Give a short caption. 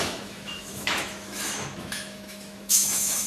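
Workshop clatter: several sharp knocks and clunks of tools and copper pipe being handled on a hard floor.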